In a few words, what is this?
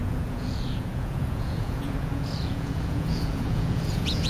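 songbird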